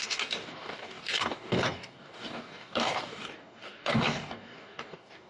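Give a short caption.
Kindling wood being shaved and split with a knife.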